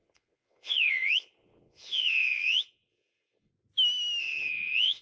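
A man's loud whistle, three times: each starts high, dips in pitch and swoops back up, the last one the longest. It is a pigeon keeper whistling at his flock in flight to drive them on.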